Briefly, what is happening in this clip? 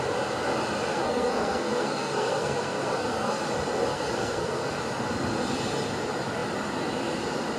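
Electric multiple-unit passenger train running by: steady noise of wheels on rail at a constant level, with no horn and no sharp knocks.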